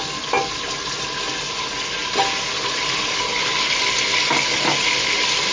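Raw red meat chunks sizzling in hot vegetable oil with whole spices in a pressure cooker, the frying hiss growing slightly louder. A sharp knock about half a second in and a few fainter clicks come as the meat goes in.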